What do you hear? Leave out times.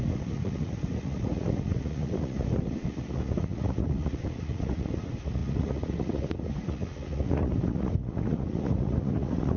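Loud road and wind noise from a car being driven, heaviest in the low end and uneven, with gusts hitting the microphone.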